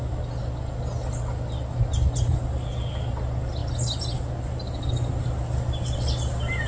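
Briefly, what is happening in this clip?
Small birds chirping on and off throughout, short high calls over a steady low rumble.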